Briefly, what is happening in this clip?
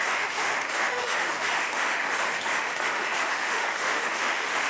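Audience applauding steadily in dense, even clapping, with a few voices calling out now and then.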